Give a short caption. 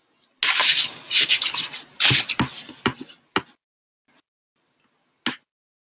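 Handling noises at a desk: a click.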